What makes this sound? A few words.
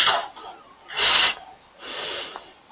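breathing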